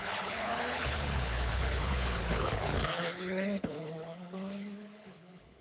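Rally car at full throttle passing close by on a tarmac stage, its engine note loud through the pass and then fading as it goes away. A single sharp crack comes about four seconds in.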